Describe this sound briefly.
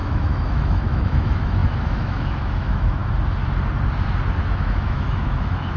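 Steady low rumble of a distant business jet's engines on its takeoff roll, mixed with wind buffeting the microphone.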